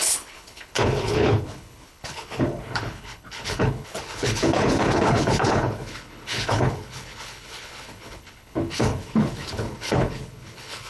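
Plywood boards of a small wooden box being handled and pressed together by hand: a series of hollow wooden knocks and bumps, with a louder stretch of rubbing for about two seconds around the middle.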